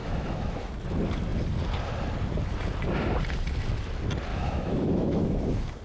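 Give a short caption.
Wind rushing over the microphone at skiing speed.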